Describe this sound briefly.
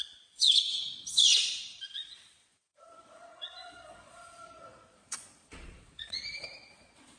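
A baby monkey's high-pitched squealing calls in three loud bouts of rapid chirps.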